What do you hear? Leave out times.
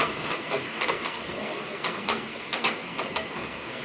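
Rain falling.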